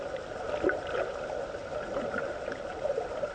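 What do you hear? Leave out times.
Underwater sea ambience heard through a GoPro's waterproof housing.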